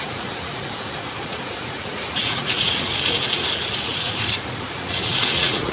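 Stick-welding arc crackling and sizzling as an electrode is run on steel, in two spells: one from about two seconds in, lasting a couple of seconds, and a short one near the end. A steady low hum runs underneath.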